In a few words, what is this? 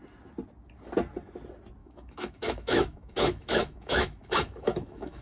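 screw driving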